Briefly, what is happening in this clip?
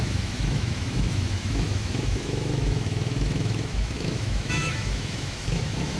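Steady hiss of rain and tyres on a wet street, with cars passing as a rumble that swells and fades, and frequent low thumps throughout.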